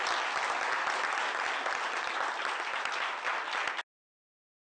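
Audience applauding, a dense patter of many hands clapping, which cuts off abruptly about four seconds in.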